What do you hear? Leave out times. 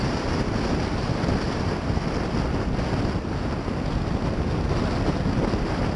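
Steady wind rush buffeting a camera mounted on the front lid of a car moving at highway speed, mixed with tyre and road noise. No engine note stands out above the wind.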